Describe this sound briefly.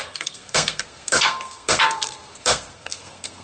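Skandia hatchet chopping and splitting kindling sticks off a wooden plank.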